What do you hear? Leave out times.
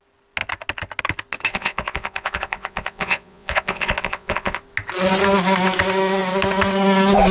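Computer keyboard typing in quick irregular clicks.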